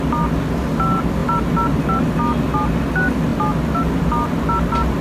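iPhone 6 keypad touch tones: about fourteen short dual-tone beeps, one per key press, as a code beginning *5005*7672 is entered on the emergency-call dialer.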